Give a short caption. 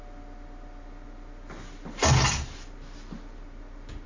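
Wired doorbell chime struck by its plunger.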